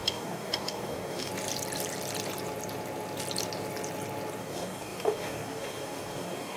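Fish cake skewers set down into a bowl with a few light clicks, then fish cake broth poured from a frying pan over them, a faint trickle and drip. A single soft knock comes a little after four and a half seconds in.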